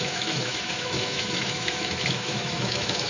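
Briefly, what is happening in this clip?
Kitchen faucet running a steady stream of water into the sink, with small splashes and ticks from things being handled under it.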